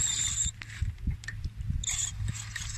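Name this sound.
fishing reel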